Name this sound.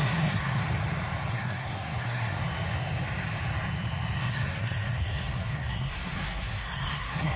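jet engine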